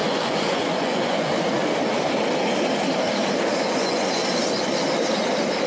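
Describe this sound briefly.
Ab-class steam locomotive chuffing with slow, steady exhaust beats as it approaches.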